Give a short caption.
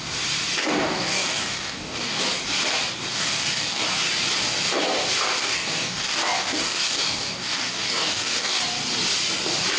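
Clear plastic bubble-wrap packaging crinkling and rustling as it is handled and pulled open by hand, with sharper crackles now and then.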